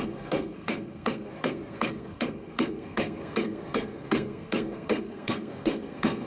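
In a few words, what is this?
mallet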